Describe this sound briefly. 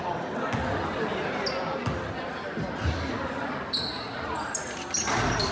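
Basketball bouncing on a gym's hardwood floor, a few separate bounces, under steady crowd chatter in a large hall.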